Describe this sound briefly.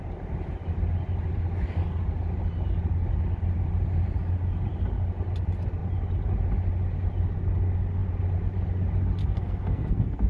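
Inside the cabin of a 1997 Mercedes-Benz E420 driving at low speed: a steady low rumble from its 4.2-litre V8 and the tyres on the road, with a few brief clicks now and then.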